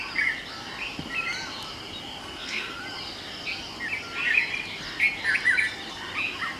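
Several birds chirping and singing, short scattered chirps throughout, with a quick run of rising-and-falling whistled notes near the end.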